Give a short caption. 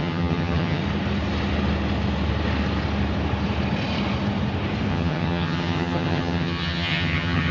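Diesel locomotive under way: a steady engine drone over the noise of wheels running on the rails.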